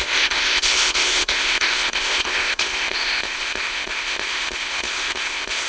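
Spirit box sweeping the AM radio band: loud, steady static broken by regular quick clicks, a few a second, as it steps from station to station.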